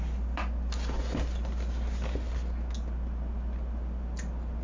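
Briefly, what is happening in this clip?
A few short taps and light rustles as a cardboard cake box is picked up and handled, over a steady low hum.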